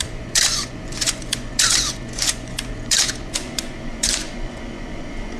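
Canon AE-1 Program 35 mm film SLR being worked by hand: sharp mechanical clicks and four short rasping strokes of the film advance lever being wound, with the shutter firing between them.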